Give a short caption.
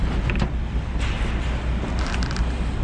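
Steady wind rumble on the microphone, with scattered knocks, scuffs and clicks as someone climbs down out of a derelict Unimog truck's cab.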